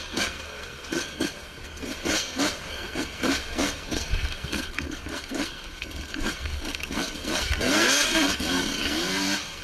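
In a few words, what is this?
dirt bike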